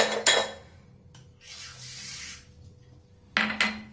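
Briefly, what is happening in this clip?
Two short bursts of clattering knocks and a brief splash of running tap water.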